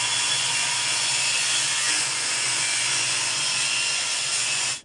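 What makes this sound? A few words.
angle grinder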